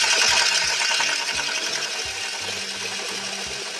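Toy blender running with a continuous whirring buzz while its button is held down, gradually getting quieter toward the end.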